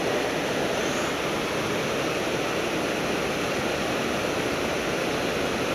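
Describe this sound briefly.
Fast mountain river rapids rushing steadily over rocks, a continuous loud hiss of white water.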